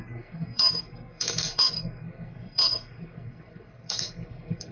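A string of about seven short, sharp clinks, irregularly spaced. Each has the same brief high ringing tone, like a small metal or glass object being tapped, with a quick cluster of three about one and a half seconds in.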